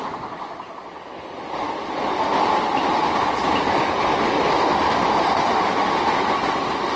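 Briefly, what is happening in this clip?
A long Southern electric multiple-unit passenger train running past, its wheels rumbling on the rails.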